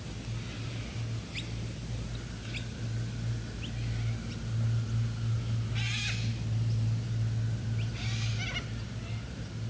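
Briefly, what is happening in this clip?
Outdoor ambience: scattered short bird chirps and ticks over a steady low hum.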